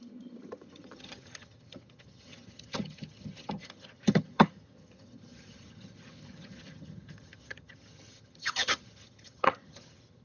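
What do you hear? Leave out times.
Yellow masking tape being torn, handled and pressed down onto a steel shovel blade.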